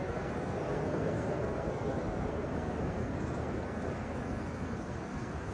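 Fast-flowing river water rushing steadily over a riffle, with a brief faint high click near the end.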